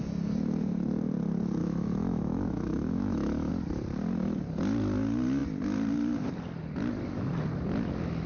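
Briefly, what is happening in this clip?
Motocross dirt bike engine heard from the bike itself, racing at hard throttle, its pitch climbing and dropping over and over through the straights and corners.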